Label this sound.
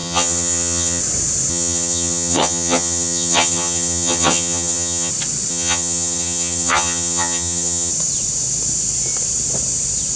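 insects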